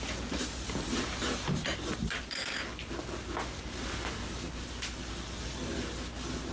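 Pencil rubbing and scratching on a large sheet of drawing paper on an easel, with a few sharp knocks and rustles about one and a half to two and a half seconds in as a sketchbook is handled and set down.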